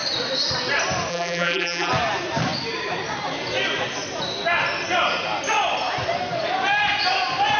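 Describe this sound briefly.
Basketball dribbling and bouncing on a hardwood gym floor, with voices calling out throughout, echoing in a large gym.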